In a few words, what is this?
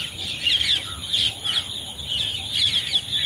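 birds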